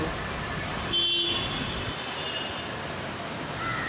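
Steady street traffic noise, with a short vehicle horn toot about a second in.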